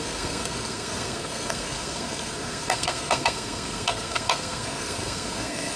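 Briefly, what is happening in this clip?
Sharp clicks of a screwdriver working the small screws of a red plastic battery case, with the tip knocking and slipping on the screws and plastic.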